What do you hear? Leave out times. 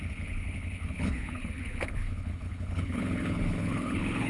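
Can-Am Renegade 800 ATV's V-twin engine running at low speed.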